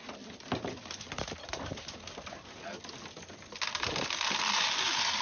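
Knocks and clatters of a feed container and wooden trough being handled in a pigeon loft. About three and a half seconds in, a steady rattling rush starts as grain feed is poured into the trough.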